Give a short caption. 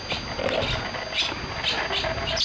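A small bird inside an empty room giving short, sharp, loud chirps.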